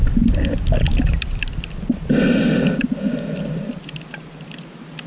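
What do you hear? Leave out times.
Underwater sound from a camera held below the surface over a coral reef.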